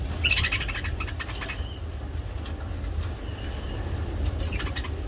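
Budgerigars chirping and chattering in a cage, with a burst of scratchy chatter about half a second in and another shorter one near the end.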